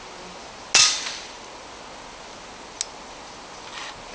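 FX Impact MkII pre-charged pneumatic air rifle firing a single shot about half a second in, a sharp crack with a short decaying tail. A smaller sharp click follows about two seconds later, then faint rustling near the end.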